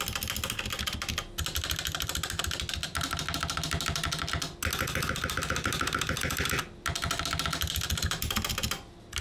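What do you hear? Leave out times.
Typing on an Ajazz K870T mechanical keyboard with Huano Black linear switches.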